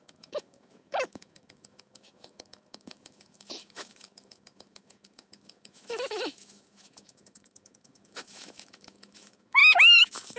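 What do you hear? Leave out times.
Dry leaves and twigs crackling and rustling as tinder is worked by hand to start a fire, with a few short animal calls.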